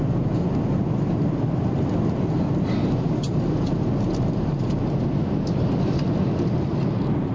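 Airliner cabin noise in flight: a steady low rush of engine and airflow noise, with a few faint clicks.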